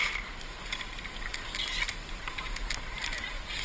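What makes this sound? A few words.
ice skates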